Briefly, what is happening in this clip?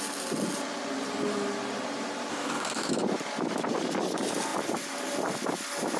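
Arc welding on a steel shaft held in a lathe chuck: a steady crackling hiss as weld is laid on to build up the worn section of the shaft.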